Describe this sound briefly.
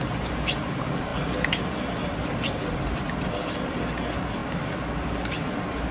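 Topps baseball cards being thumbed one by one off a hand-held stack: scattered light clicks and slides of card stock, in small clusters, over a steady low background hum.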